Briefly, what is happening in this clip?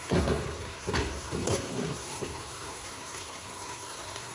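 Chicken and onions sizzling and simmering in a pot as hot water is poured in from a saucepan, with a few sharp knocks scattered through.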